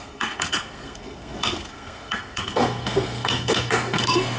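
A spoon clinking and knocking against a stainless steel Instant Pot inner pot and dishes during stirring and serving: about ten sharp clinks at irregular intervals. A low steady hum comes in a little past halfway.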